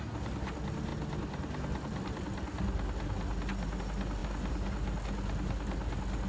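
Antique farm steam engine running with its flywheel turning: a steady low rumble with rapid light mechanical clicks, the rumble growing stronger about two and a half seconds in.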